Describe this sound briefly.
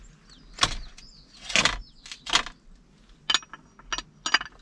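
Metal cooking tools clinking and tapping: tongs knock against a small steel tray and the cookware on a table, with scattered sharp clicks.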